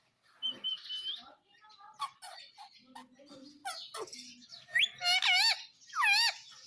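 Indian ringneck parakeet chattering softly, then two loud warbling calls with a fast-wobbling pitch a little past halfway.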